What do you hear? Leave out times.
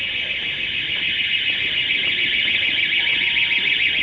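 An electric alarm ringing continuously, high-pitched, growing steadily louder.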